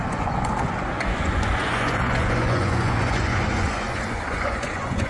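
Road traffic: a passing vehicle's engine and tyre noise swells about two seconds in and fades again near four seconds, over a steady background of traffic noise.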